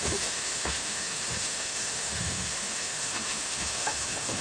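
Pork fat sizzling faintly in a small frying pan over a wood fire, a steady hiss with a few faint ticks.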